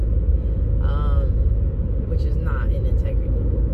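Steady low rumble of a moving car, road and engine noise heard inside the cabin, with two brief vocal sounds about a second in and near three seconds.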